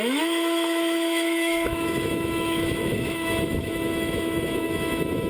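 Electric motor and propeller of an RC flying wing, heard from a camera mounted on the airframe: the whine rises in pitch for about half a second as the motor spools up, then holds steady. About one and a half seconds in, wind starts rushing over the microphone.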